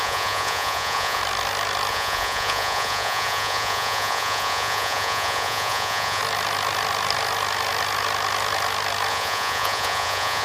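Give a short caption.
A steady low hum with a constant hiss, even throughout, from equipment running continuously.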